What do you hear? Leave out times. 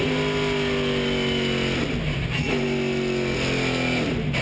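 Race car engine heard from inside the cockpit, held at a steady high note that climbs slowly under full throttle.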